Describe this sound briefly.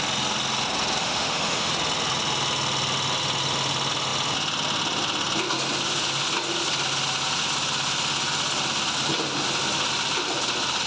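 Small stationary diesel engine running steadily, belt-driving a mini stone crusher as stones are fed in and crushed. The level stays even throughout.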